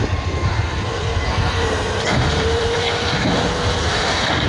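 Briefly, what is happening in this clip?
Cat 374F excavator's diesel engine and hydraulics working under load as it swings a bucket of blasted limestone over a rigid dump truck and empties it into the steel bed.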